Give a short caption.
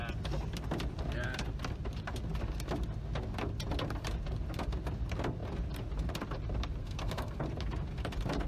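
Hail and heavy rain drumming on a car's roof, hood and windshield from inside the cabin: a dense, continuous patter of sharp ticks over a low steady rumble.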